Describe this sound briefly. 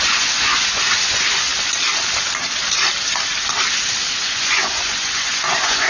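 Ground onion-tomato masala paste sizzling in hot oil in a kadhai while a spatula stirs and scrapes it around the pan, with scattered spitting pops. This is the masala being fried down (bhuna) before the boiled kidney beans go in.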